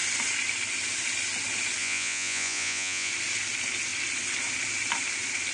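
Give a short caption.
Chicken frying in oil on a tawa (flat iron griddle), with a steady sizzle and a metal spatula scraping and clicking against the pan.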